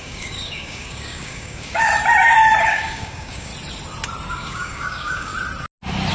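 A rooster crowing: one crow about one and a half seconds in, followed by a fainter, drawn-out call a couple of seconds later.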